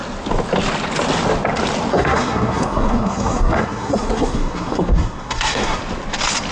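Footsteps clattering and knocking over loose rocks, irregular sharp clicks over a steady rush of river current.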